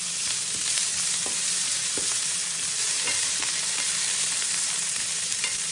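Sliced carrot, leek and onion sautéing in a non-stick frying pan, sizzling steadily while stirred with a wooden spatula, with faint scrapes and ticks. A short knock comes at the very start, and the sizzle rises just after it.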